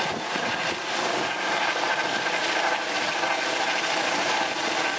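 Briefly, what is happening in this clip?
ADAC rescue helicopter in flight just after takeoff: steady, loud turbine and rotor noise.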